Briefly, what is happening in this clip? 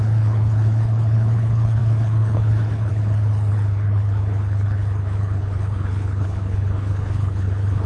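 Vehicle engine running with a steady low drone while driving slowly.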